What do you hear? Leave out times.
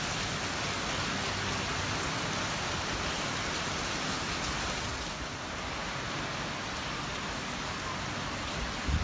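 Heavy rain falling steadily, an even hiss of drops on the temple's roofs and wet courtyard.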